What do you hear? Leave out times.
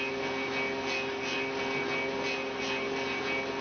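Clog-copying lathe running steadily: its motor and belt drive hum while the cutters carve a wooden clog blank with a quick, even run of swishing strokes.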